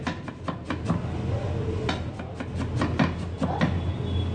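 A knife chopping fresh coriander on a wooden cutting board: quick, uneven knocks of the blade on the wood, with a short lull about a second in.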